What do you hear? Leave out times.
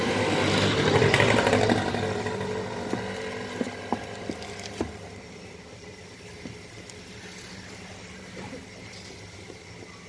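A phone's cardboard box being handled and its clear plastic shrink-wrap peeled off, with scattered taps, clicks and crinkles.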